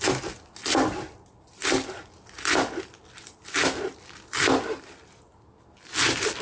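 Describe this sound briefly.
Chef's knife chopping a bunch of garlic chives on a plastic cutting board.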